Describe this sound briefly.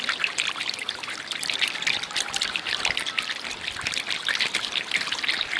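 A thin stream of water pouring from a spout onto flat stones, splashing steadily and trickling off over the rock edge.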